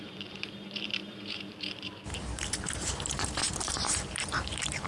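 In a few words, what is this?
cat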